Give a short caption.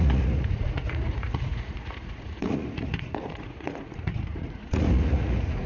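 Aerial fireworks shells bursting.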